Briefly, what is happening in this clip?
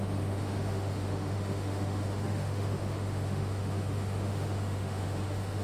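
International Farmall 656 tractor engine running steadily under load, a deep, even drone, mixed with the mechanical noise of the New Idea 324 corn picker it drives as it works through the corn.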